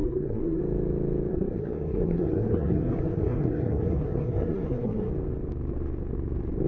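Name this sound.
motorcycle engine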